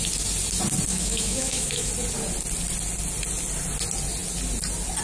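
Hot oil sizzling in a non-stick pan with mustard seeds, asafoetida and turmeric, with scattered sharp crackles of the mustard seeds popping. A light knock about half a second in.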